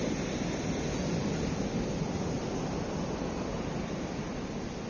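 Ocean waves breaking on a sandy beach, a steady wash of surf noise, with wind noise on the microphone.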